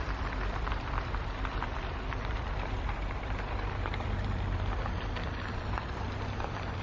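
Multi-axle heavy-haul transporter carrying a house, moving slowly over a snowy road: a steady low rumble under a crackling hiss with scattered small clicks.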